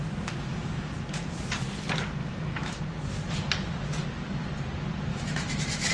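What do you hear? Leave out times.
Vinyl stencil sheets and their paper backing crackling as they are handled and peeled.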